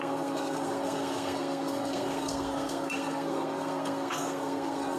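Small wire whisk stirring milk with a wheat-flour slurry in a stainless steel pot, with a few light clinks of the whisk against the pot. A steady hum, from the induction cooktop, runs underneath.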